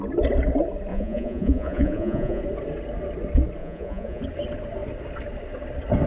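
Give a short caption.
Underwater sound in a swimming pool during an underwater rugby game, heard through the camera's underwater housing.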